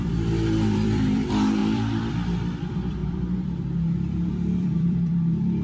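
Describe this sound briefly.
A motor engine running loudly and steadily, its pitch rising and falling like an engine being revved.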